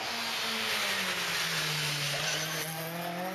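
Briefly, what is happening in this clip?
Rally car engines at full throttle, the engine note climbing and dropping again and again through gear changes. One car is heard.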